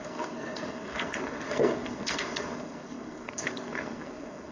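Thin Bible pages being leafed through: faint scattered paper rustles and crinkles, with one soft knock a little under two seconds in.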